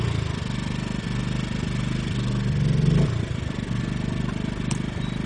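Generac iQ2000 inverter generator's engine catching on a pull start and running steadily, swelling briefly about two and a half seconds in before settling back. A single sharp click comes near the end.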